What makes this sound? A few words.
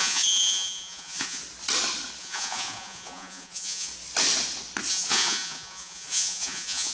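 tennis rally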